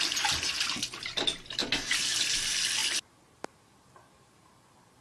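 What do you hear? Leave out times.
Water running from a bathroom sink tap into the basin, a steady hiss with brief louder splashes.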